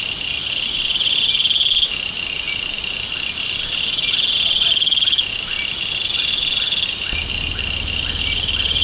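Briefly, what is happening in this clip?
Night insects chirping in repeating high trills.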